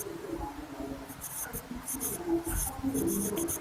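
Pen writing on lined notebook paper: a faint scratching that comes in short, irregular bursts with the strokes of the letters.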